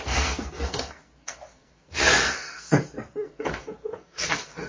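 A cardboard box being unpacked: rustling and scraping of cardboard, then a string of short knocks as a metal heater is lifted out of it.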